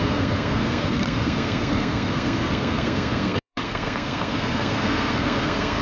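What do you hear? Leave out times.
Steady low rumble of wind and breaking surf, with a few faint clicks.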